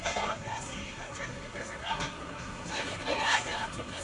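JCB 3DX backhoe loader's diesel engine running steadily, with men's voices talking over it.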